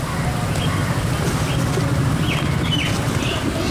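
Curry gravy boiling in a pan, a low steady rumble, with small birds calling around it in several short falling chirps.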